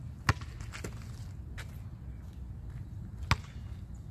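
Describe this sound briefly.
A basketball bouncing on an asphalt court: a few single bounces.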